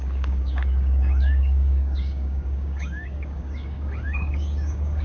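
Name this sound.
birds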